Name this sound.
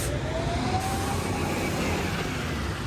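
bus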